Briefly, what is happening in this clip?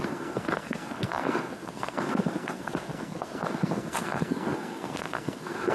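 Footsteps of a hiker walking on a leaf-strewn dirt forest trail: an irregular run of soft crunches and sharp clicks.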